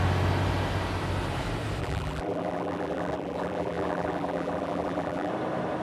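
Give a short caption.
Heavy truck on the move: a steady engine drone under tyre and road noise.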